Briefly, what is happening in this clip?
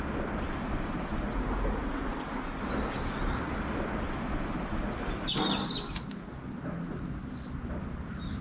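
Wild birds singing and calling over a steady rushing background noise.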